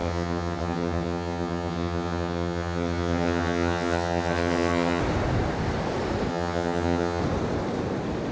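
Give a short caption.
Sea surf washing against the shore, with wind on the microphone.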